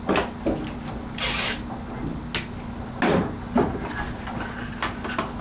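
Scotch tape and a long flexible strip being handled at a workbench: scattered clicks and knocks, a short rasp about one and a half seconds in, and a sharp knock, the loudest sound, a little past three seconds. A faint steady hum sits underneath.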